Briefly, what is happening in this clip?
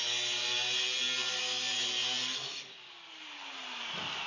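Ryobi angle grinder with a cut-off disc cutting through sheet steel, a steady motor whine under a bright grinding hiss.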